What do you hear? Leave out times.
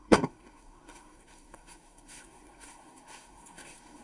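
Soft yeast dough with mashed potato being kneaded by hand in a plastic bowl: faint, irregular squishing and patting strokes. A single sharp knock.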